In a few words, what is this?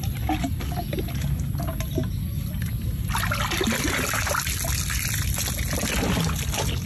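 pouring water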